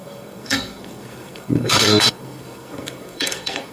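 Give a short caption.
Metal clinking and knocking as a steel rule and a hex key are handled against the aluminium extrusion frame of a CNC router kit while it is squared up and its screws tightened. Scattered short clinks.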